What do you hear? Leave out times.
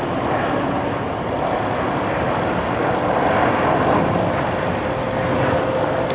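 Boeing 737-800 airliner with CFM56 turbofan engines flying overhead on its landing approach.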